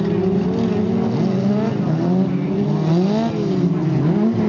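Several folk-race car engines running on a dirt track, their pitch rising and falling as they rev and ease off in turn.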